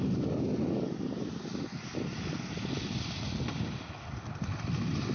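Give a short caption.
Moki 250 cc radial engine of a giant-scale RC Hellcat running in flight, driving a three-blade propeller. The sound swells and eases as the plane moves about the field.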